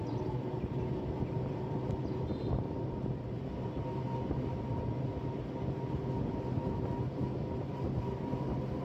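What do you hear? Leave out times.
A vehicle's motor running steadily on the move, with a low hum and a thin whine that climbs slowly in pitch.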